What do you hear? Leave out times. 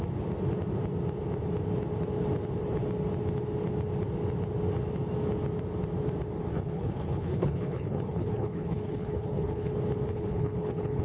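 Cabin noise inside an Airbus A319 airliner descending on approach, heard from a window seat over the wing: a steady deep rumble of engines and airflow.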